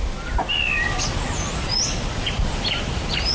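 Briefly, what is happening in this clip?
Outdoor ambience of several birds calling.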